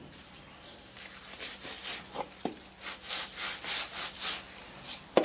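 Hands rubbing coarse salt and pepper into a raw leg of goat on a wooden cutting board: rhythmic scrubbing strokes, a few a second, with a sharp knock near the end.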